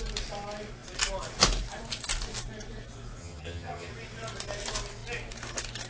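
Foil trading-card pack being handled and torn open, with crinkling and a sharp crackle about a second in, under a faint low voice.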